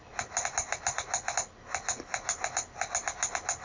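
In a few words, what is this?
computer mouse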